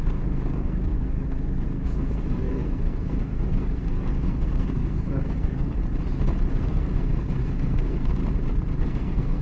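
Yamaha V Star 1300's V-twin engine running steadily at a highway cruise of about 70 mph in fifth gear, under a steady rush of wind turbulence and road noise.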